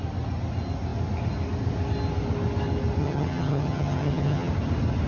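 Amtrak passenger cars rolling past at close range: a steady low rumble of wheels on the rails.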